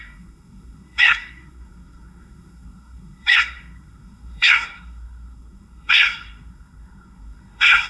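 Recorded animal calls: six short chirps, each sliding down in pitch, spaced irregularly a second or two apart, over a faint low hum.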